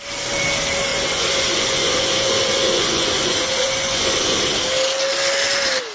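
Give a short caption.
Angle grinder with a thin abrasive cut-off disc running at full speed.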